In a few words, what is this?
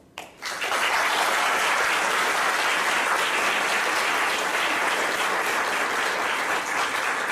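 crowd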